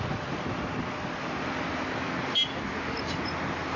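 Steady road and traffic noise heard from a moving car: engines and tyres of the car and of cars alongside, with one short sharp sound about two and a half seconds in.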